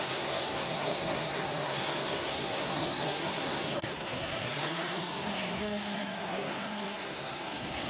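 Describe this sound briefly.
Gasoline chainsaws running and cutting into blocks of wood during chainsaw carving. The engine pitch rises and falls repeatedly as the saws rev and bite into the cut, and the sound shifts abruptly a few times.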